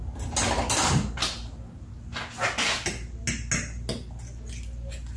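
Kitchen clatter: a few louder knocks and scrapes in the first half, then a fork clinking against a ceramic bowl a few times as raw eggs, diced tomato and chopped green onion are stirred together.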